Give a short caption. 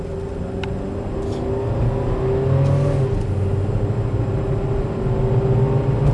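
The 2005 Honda Civic's 1.7-litre four-cylinder engine and automatic transmission are heard from inside the cabin as the car pulls away and accelerates.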